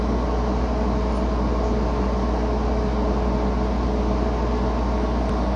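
A steady mechanical hum with a low drone and a faint steady tone above it, unchanging throughout.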